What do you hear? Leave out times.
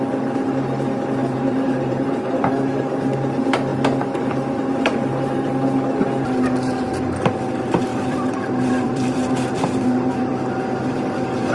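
Steady electrical hum of café equipment.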